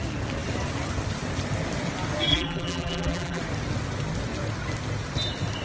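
Heavy rain falling steadily on a wet road and pavement. A short high-pitched beep comes about halfway through, and another comes near the end.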